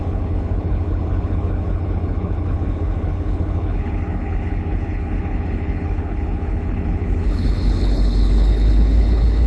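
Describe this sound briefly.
Diesel locomotive running close by behind a passenger train.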